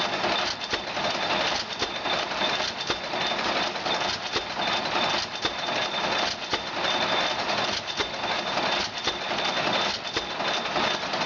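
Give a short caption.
Antique hopper-cooled stationary engine with twin flywheels running, with a steady mechanical clatter.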